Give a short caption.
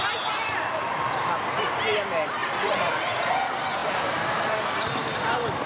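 Volleyball being played in a gym: a steady din of many indistinct voices from players and onlookers, with sharp slaps of the ball on serves and passes and short high squeaks of sneakers on the court.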